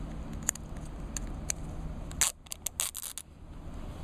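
Clear plastic packaging clicking and crinkling as a pull tab is peeled and the plastic tray is handled, with a short burst of crackling about two and a half seconds in.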